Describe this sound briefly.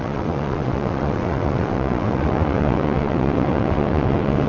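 Ocean surf on a beach: a steady rushing wash of waves breaking and running up the sand, swelling and easing slowly a few times.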